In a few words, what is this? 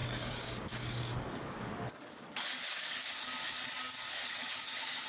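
angle grinder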